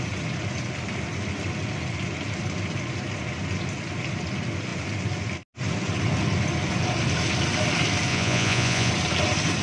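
Raw tofu cubes frying in oil in a wok, a steady sizzle. It cuts out for an instant a little past halfway, and the sizzle is a little louder after that.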